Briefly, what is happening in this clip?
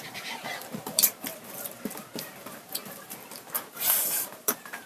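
Eating sounds: a person chewing and smacking mouthfuls of rice eaten by hand, with fingers mixing and scooping rice on a stainless steel plate. Irregular soft clicks and rustles.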